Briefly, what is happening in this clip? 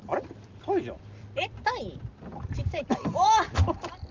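Several short wordless vocal exclamations.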